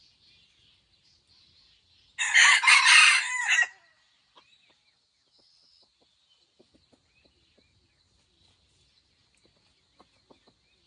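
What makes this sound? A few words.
rooster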